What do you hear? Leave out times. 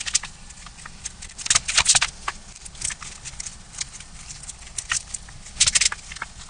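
A knife scraping and prying dry pastedown paper off a book's binder's board, with irregular sharp scratches and small crackles as pieces of paper lift away.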